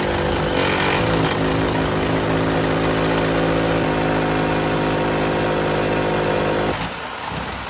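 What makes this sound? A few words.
rotary hammer drill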